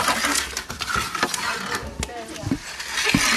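Calamari rings sizzling in hot oil in a steel frying pan inside a wood-fired oven, with sharp pops and crackles through the hiss.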